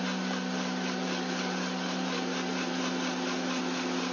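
Electric blender motor running steadily while blending watermelon into juice: a constant hum with a noisy whir over it.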